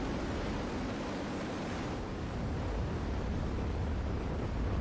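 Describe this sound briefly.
Ares I-X's four-segment solid rocket motor firing as the rocket climbs after liftoff: a steady rushing noise with no distinct tones.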